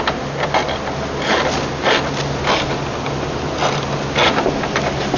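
Hand ratchet with an extension working a headlight mounting bolt: short, irregular clicks and scrapes of metal on metal, over a steady low hum.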